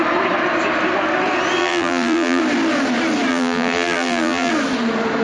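IndyCars' twin-turbo V6 engines at race speed, several cars passing one after another, each engine note falling in pitch as it goes by, over a continuous blend of engine noise from the rest of the field.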